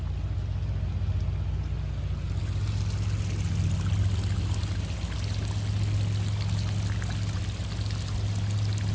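Water showering down from a watering spray onto leafy garden plants and soil, a steady hiss of spray and pattering drops that grows louder about three seconds in.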